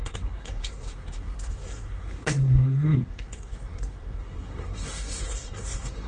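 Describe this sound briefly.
Metal chopsticks clicking and scraping against a stainless-steel bowl and a plate, tossing spinach salad, in many scattered light clicks with stretches of rustling.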